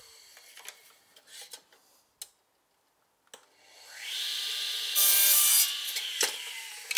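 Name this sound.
mitre saw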